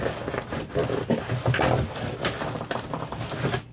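Cardboard shipping box being torn open by hand: packing tape and the end flap scraping, rustling and tearing in irregular bursts, with one louder tear just under two seconds in.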